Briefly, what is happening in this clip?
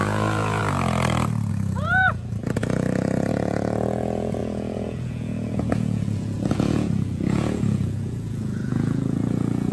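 A small 125 cc quad's engine running and being revved up and down repeatedly, with the engine note rising and falling.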